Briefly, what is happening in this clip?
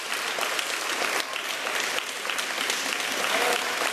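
Concert audience applauding, dense and steady, with a few voices among the clapping.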